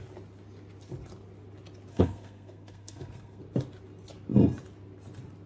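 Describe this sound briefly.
Spatula folding whipped cream into thick chocolate cake batter in a stainless steel bowl.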